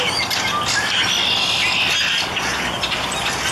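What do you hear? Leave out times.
Male northern cardinal singing.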